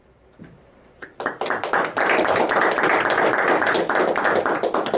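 Audience applauding: many hands clapping, starting about a second in and dying away just before the end.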